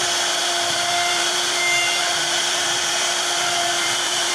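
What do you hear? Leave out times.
CNC router spindle carving into a wooden panel: a steady high whine over a dense cutting hiss, with short higher tones coming and going as the bit moves through the wood.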